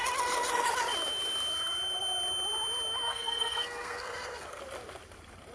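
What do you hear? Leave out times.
Electric RC outrigger boat (Oxidean Oxi-digger on 4S) running fast across a pond.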